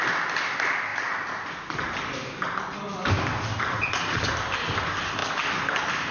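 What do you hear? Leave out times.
Table tennis rally: a celluloid-type ball clicking sharply off bats and table over and over, with more ball clicks from other tables in play in the same hall. Voices in the background.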